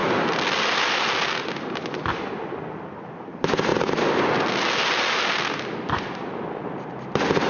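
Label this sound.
fireworks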